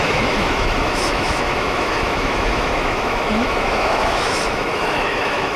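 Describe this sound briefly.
Cruiser motorcycle riding on an open road: a steady mix of engine and wind noise that grows gradually quieter over the stretch.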